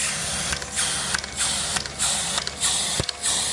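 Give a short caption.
Semi-automatic capsule filling machine running.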